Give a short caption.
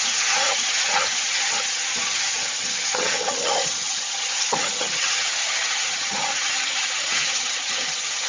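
Spaghetti sizzling in hot olive oil with fried garlic and bacon in a large pan, stirred and tossed with a spatula that scrapes and knocks against the pan now and then.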